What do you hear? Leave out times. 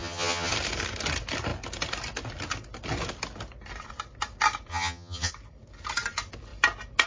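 Clear plastic bags crinkling and rustling as they are handled and opened, with light clicks of hard plastic playset pieces.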